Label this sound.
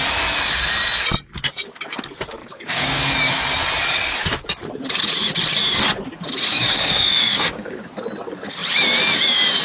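power drill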